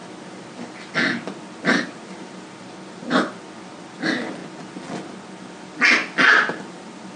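Corgi puppy barking in short, separate yaps, about seven in all, the last two close together and loudest.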